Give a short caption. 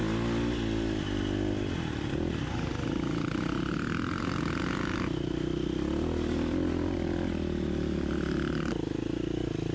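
Enduro dirt bike engine heard from the rider's own bike, running under way with the revs rising and falling as the throttle is worked on a muddy trail, with some rattle from the chassis.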